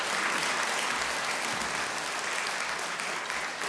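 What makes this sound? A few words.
audience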